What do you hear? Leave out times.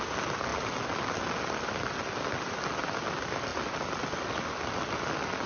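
Rain falling steadily, a dense even hiss of drops.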